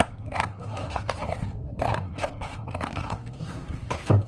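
Scissors snipping through a paper book page in a run of short, uneven cuts, with a heavier knock near the end.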